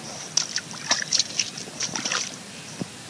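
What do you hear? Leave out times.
A dog's paws stepping through shallow creek water over loose stones: faint, scattered small splashes and stone clicks in a few clusters, with an occasional low knock of a rock shifting underfoot.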